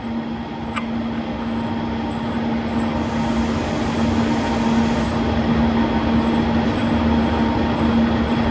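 Steady machine hum with one strong low tone, growing louder, while a large steel nut is run by hand onto a freshly cut screw thread; a single light click about a second in.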